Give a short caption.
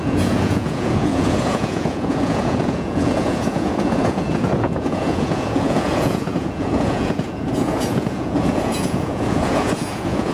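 Double-stack intermodal container freight train rolling past at close range: a steady, loud rumble of steel wheels on the rails, broken by irregular clicks and knocks as the cars' wheels cross the rail joints.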